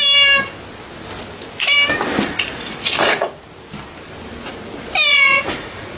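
Ginger-and-white tabby cat meowing three times, a few seconds apart, each meow about half a second long. A short harsh sound comes between the second and third meows and is the loudest moment.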